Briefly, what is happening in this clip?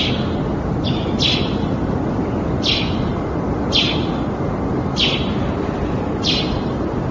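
Steady machine noise from a high-speed PET bottle unscrambler line.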